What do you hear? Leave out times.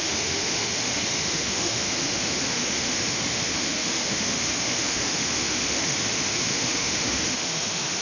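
Steady rush of water from the Sopotnica waterfall cascades tumbling over mossy rocks.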